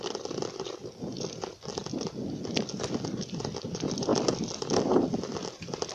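Irregular crackling and rustling from a phone's microphone rubbing against a bicycle's handlebars during a ride, with many small clicks and knocks.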